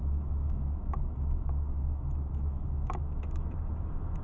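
Steady low rumble of a vehicle driving in traffic, heard from inside the cabin, with a few light clicks, the clearest about three seconds in.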